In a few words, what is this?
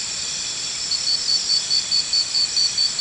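insects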